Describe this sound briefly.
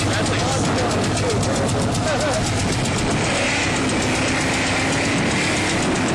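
Dodge pickup's engine revving hard, its pitch climbing and sinking again and again as it churns through deep wet snow, under a loud, constant rush of noise.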